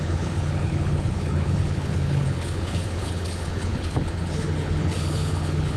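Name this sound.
aerosol spray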